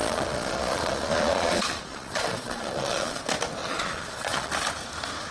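Skateboard wheels rolling on concrete, with several sharp clacks of the board hitting the ground. The loudest clack comes about two and a half seconds in.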